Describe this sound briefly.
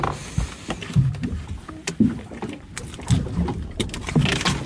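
Irregular knocks, thumps and rustles from handling a caught rockfish and a knife on a boat's deck, with the body-worn microphone rubbing on clothing.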